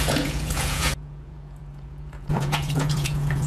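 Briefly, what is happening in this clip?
Water sloshing and splashing as clothes are hand-washed and rubbed in a plastic basin of soapy water, over a steady low hum.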